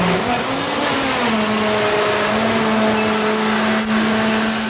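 A machine's motor running with a steady hum over a hiss. Its pitch rises and dips back in the first second and a half, then holds steady.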